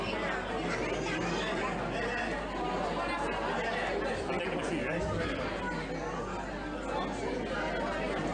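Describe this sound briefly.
Many people talking at once in a large hall: a steady hubbub of overlapping conversation with no one voice standing out.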